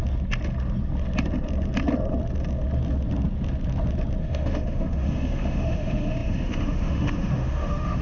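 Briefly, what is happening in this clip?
Mountain bike ridden at race speed, heard through an action camera's microphone: steady loud wind rumble on the mic, with scattered knocks and rattles from the bike over rough ground.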